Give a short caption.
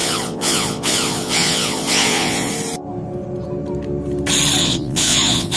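Corded electric drill boring holes through a thin steel saw-blade knife blank, the bit grinding and chattering in short uneven bursts.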